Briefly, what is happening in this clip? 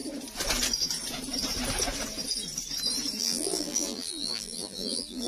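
A flock of domestic pigeons cooing together, a continuous overlapping murmur of low coos, with a few brief bursts of wing flapping as birds fly up.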